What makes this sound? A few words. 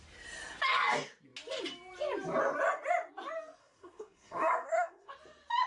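dog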